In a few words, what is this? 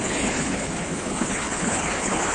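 sea surf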